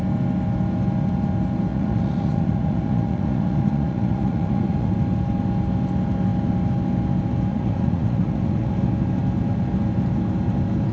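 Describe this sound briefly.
Steady cabin drone of a Boeing 777-300ER's GE90-115B turbofans in the climb, heard from a seat beside the engine: a low hum with a few steady whining tones above it.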